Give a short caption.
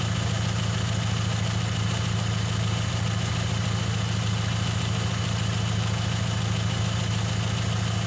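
Volkswagen New Beetle engine idling steadily with the hood open.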